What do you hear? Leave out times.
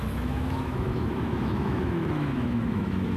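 Lamborghini Aventador's V12 with a straight-pipe Akrapovic exhaust running and revving among other engines, its pitch rising and falling several times.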